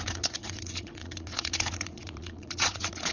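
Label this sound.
card pack wrapper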